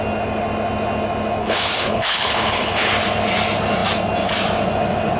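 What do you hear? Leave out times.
Standing diesel-electric locomotives idling with a steady low drone.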